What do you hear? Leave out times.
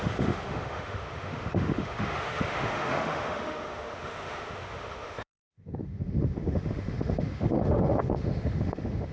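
Wind buffeting the phone's microphone in irregular gusts.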